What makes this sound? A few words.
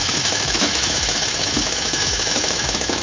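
coin counter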